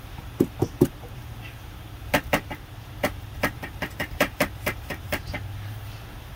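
Light clicks and taps of small hard objects: three soft knocks about half a second in, then a quick, uneven run of about a dozen sharp clicks over some three seconds, roughly four a second.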